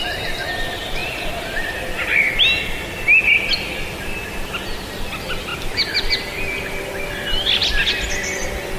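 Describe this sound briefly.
Birdsong ambience: many birds chirping and calling.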